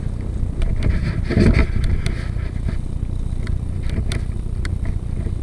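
Mountain bike rolling fast over a dirt trail: a steady low rumble of tyres and wind with scattered sharp clicks and rattles, and one loud knock about one and a half seconds in.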